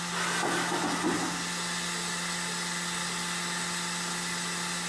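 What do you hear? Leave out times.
OKK VB-53 vertical machining center running: a steady high spindle whine over a constant lower machine hum.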